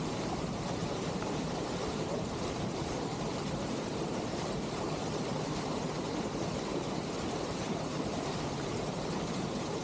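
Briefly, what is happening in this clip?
Lake passenger ship under way: a steady engine drone with a constant low hum, over the even rush of water along the hull and wind.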